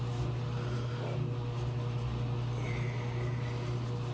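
Colour pencil scratching in short strokes on newsprint, over a steady low hum from a laundry machine running in the background.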